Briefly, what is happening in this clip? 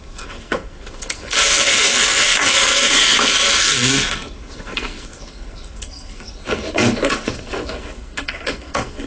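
Small cordless screwdriver driving screws into sheet metal, running in two spells.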